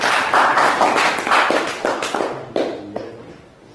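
A small audience clapping, dying away about three seconds in.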